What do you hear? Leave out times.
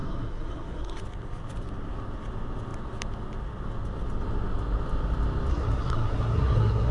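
Mercedes-Benz Citaro C2 bus's OM936 straight-six diesel engine running at a standstill, heard close behind the rear engine bay.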